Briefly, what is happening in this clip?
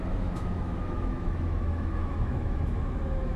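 Running sound inside a JR East E231 series motor car with its original Mitsubishi IGBT VVVF inverter: inverter and traction-motor tones held over steady wheel-and-rail rumble.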